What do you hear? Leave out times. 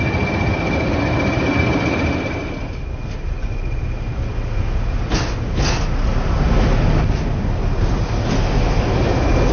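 Two diesel locomotives hauling a passenger train approach and run past, their engines growing steadily louder, with a steady high whine over the engine sound.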